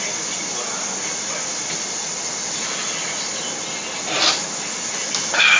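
Steady hiss of background noise, with two short breathy exhales near the end after a swig of beer from a bottle.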